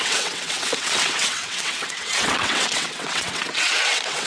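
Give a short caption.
Gravel and acetone being shaken around inside a rusty steel motorcycle fuel tank to scour out sludge.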